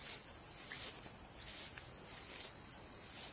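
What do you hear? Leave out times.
A loud, steady, high-pitched chorus of crickets and other night insects.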